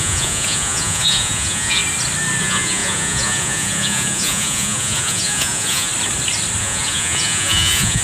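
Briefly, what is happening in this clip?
Open-air rural ambience: a steady hiss with wind buffeting the microphone and faint, scattered bird chirps.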